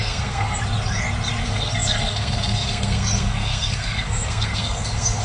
Recorded with a pair of DPA 4060s into a Marantz PMD661
Tarragona, Spain, 23 October 2017, 17:30